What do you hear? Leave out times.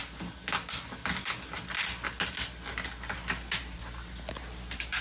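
Kitchen shears snipping and cracking through a cooked Australian lobster's shell.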